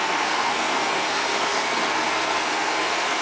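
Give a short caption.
Small single-engine plane's engine and propeller running at a steady cruise, a loud, even drone heard from inside the cockpit.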